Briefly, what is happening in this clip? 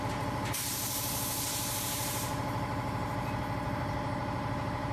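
Tire-shop work.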